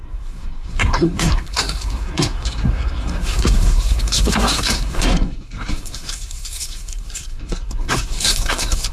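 Keys jangling and a run of sharp clicks and knocks in a wheel loader's cab as the operator climbs in and handles the key ring at the controls. A low engine rumble runs underneath and grows louder near the end.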